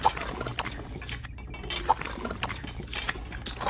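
Wet concrete mix squelching and plopping as it is tipped out of a small bucket onto a board, in irregular wet splats with a few sharper slaps.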